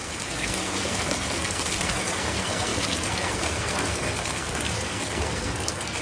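Water running steadily in a continuous splashing rush. It starts abruptly at the beginning and holds level throughout.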